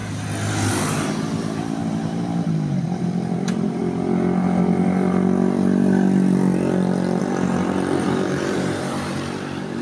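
Motorcycle engines running close by, as motorbikes pass along the road and one stands beside the listener. The nearest engine's steady hum steps up in pitch about two and a half seconds in, is loudest around the middle and eases off toward the end.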